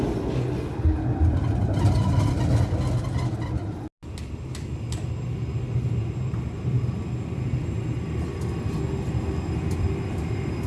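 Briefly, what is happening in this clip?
Tram running on its rails.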